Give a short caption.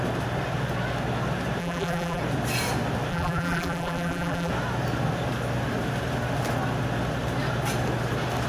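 Steady rumble of a heritage railway carriage running along the track, heard through an open window, with a few brief sharp clicks.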